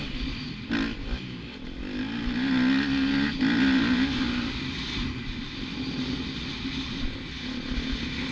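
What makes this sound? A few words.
dirt bike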